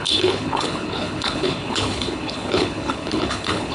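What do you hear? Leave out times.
A person chewing mouthfuls of shrimp masala curry and rice eaten by hand, with irregular sharp wet clicks and smacks.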